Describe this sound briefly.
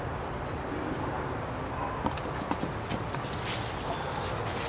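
Scratchy clicks and rustles from a painter at work, his brush on the board and his handling and movement, in two short clusters.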